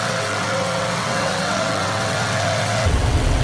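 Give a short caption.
An Exmark stand-on mower's engine runs steadily and deeply.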